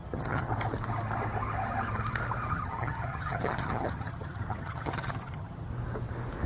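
A small largemouth bass splashing and thrashing at the surface among lily pads as it is reeled in to the kayak. There is a loud thump near the end as the fish is swung up against the boat.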